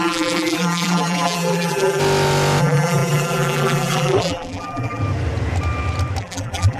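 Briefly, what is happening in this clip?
Super Stock 4x4 pulling truck's engine revving up to full throttle on a pull.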